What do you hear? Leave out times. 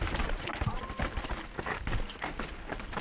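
Mountain bike riding fast down rocky singletrack: a dense low rumble with tyres crunching over stones and the bike rattling in quick, irregular knocks.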